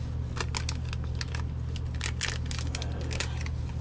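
Soft plastic wrapper of a pack of wet wipes crinkling and clicking as it is handled and turned over, in scattered short crackles over a steady low hum.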